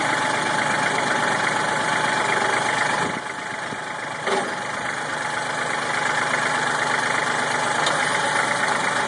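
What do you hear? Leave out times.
Kubota L3400 tractor's diesel engine running steadily, with a steady high whine over the engine note.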